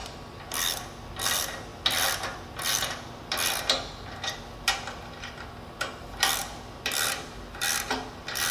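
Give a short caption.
Ratchet wrench tightening the pinch bolts on a heavy-duty C-clamp.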